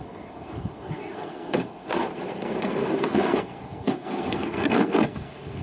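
Utility knife cutting indoor-outdoor carpet and the carpet rubbing as it is worked into place: uneven rasping scrapes, with two sharp clicks about one and a half seconds in.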